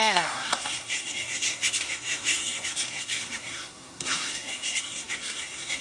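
Metal fork scraping and stirring eggs in a nonstick frying pan: quick, repeated scrapes against the pan, with a brief pause about four seconds in.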